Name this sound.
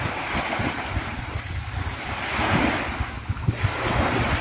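waves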